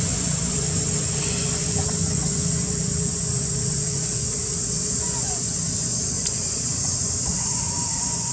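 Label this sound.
insects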